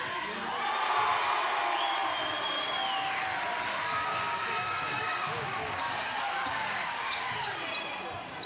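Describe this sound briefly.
Basketball game in a gym: the ball bouncing on the hardwood court and a few short high sneaker squeaks, under the chatter and calls of spectators in the stands.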